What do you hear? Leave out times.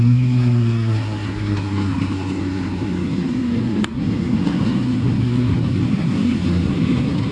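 Jeep Wrangler engine pulling a slow crawl up slickrock.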